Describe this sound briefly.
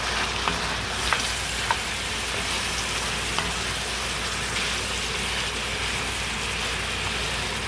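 Beef and broccoli sizzling in a hot cast-iron skillet.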